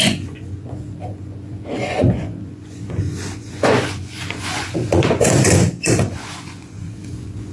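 A few short knocks and clatters of hard objects being handled and set down, the loudest cluster a little past the middle, followed by a sharp click.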